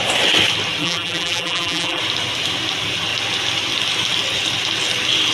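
A hot pan sizzling steadily as handfuls of shredded cabbage are dropped in, with a louder rush about half a second in and light crackling ticks.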